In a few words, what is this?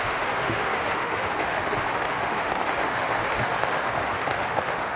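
applause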